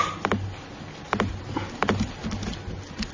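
Scattered light clicks and taps of a laptop keyboard and trackpad being operated, with a steady low hum underneath.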